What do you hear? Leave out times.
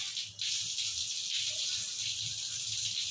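Water running steadily from a wall tap and splashing while a person rinses her face and hands under it.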